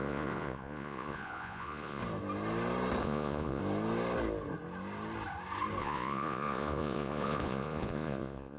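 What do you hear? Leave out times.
Porsche 718 Cayman doing donuts.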